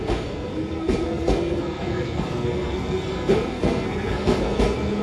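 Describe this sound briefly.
A 211 series electric train rolling past a station platform, running with a steady rumble and hum while its wheels clack over the rail joints in quick pairs.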